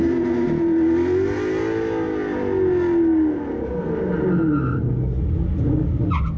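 Drag race car engine held at high revs with a wavering pitch during a burnout, then falling away about three seconds in as it lets off. Tire noise runs under it, and there is a brief sharp click about six seconds in.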